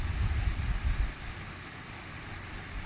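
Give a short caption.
Mountain stream rushing over rocks, a steady hiss of running water.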